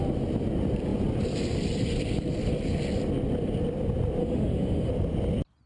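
Loud, steady wind and road rush from a camera moving fast down a paved road during a downhill longboard run. A higher hiss swells about one and a half seconds in and fades near the three-second mark. The noise cuts off abruptly near the end.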